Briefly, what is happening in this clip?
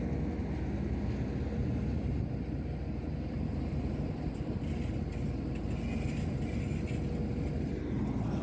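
Horizontal directional drilling rig's engine running steadily under load as the machine pulls the drill pipe back through the bore.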